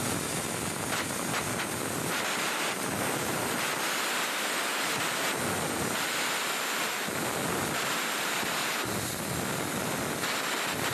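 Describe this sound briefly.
Stick (shielded metal arc) welding: the electrode's arc crackling steadily as a vertical bead is run on steel plate.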